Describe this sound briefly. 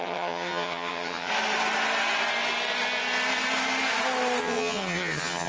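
Rally cars taken one after another through a tarmac corner, their engines revving hard, dropping through downshifts under braking and climbing again as they accelerate away. Among them are a Peugeot 208, a Peugeot 106 and a BMW.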